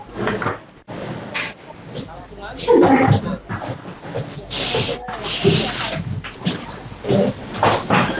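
Indistinct voices and background noise coming in over a web-conference audio line, with a couple of short hissy bursts near the middle.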